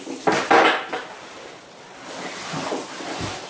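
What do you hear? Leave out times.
A kitten batting a small toy ball across a hard floor.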